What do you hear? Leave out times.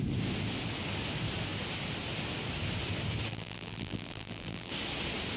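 Heavy thunderstorm rain pouring steadily on pavement and a car, with low rumbles of thunder swelling several times.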